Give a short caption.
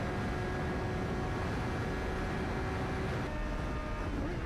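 Sportbike engine running at road speed under heavy wind rush.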